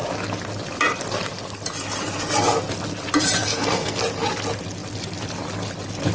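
A metal spatula stirring beef pieces in a bubbling gravy in a metal pot, scraping and knocking against the pan, the sharpest knock about half a second in, over a soft hiss from the cooking liquid.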